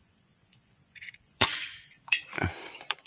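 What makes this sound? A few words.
air rifle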